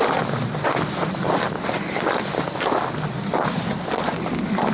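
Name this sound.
footsteps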